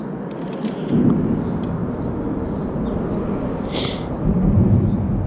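Wind buffeting the microphone in uneven low rumbles, swelling twice, with a brief hiss about three and a half seconds in.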